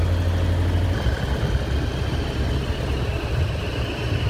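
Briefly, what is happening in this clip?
A 1929 biplane's air-cooled piston engine and propeller running steadily, with wind rushing over the open cockpit.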